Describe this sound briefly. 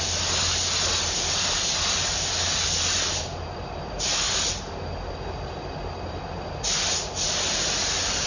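Compressed-air paint spray gun hissing steadily as its trigger is held through spray passes on a truck bedside.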